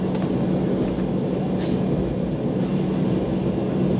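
Cabin noise aboard an Embraer E195 airliner: the jet's engines and airframe giving a steady, even rumble with a constant low hum, the level neither rising nor falling.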